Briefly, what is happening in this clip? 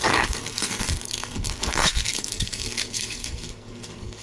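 Plastic parcel wrapping crinkling and tearing as it is handled and pulled open by hand.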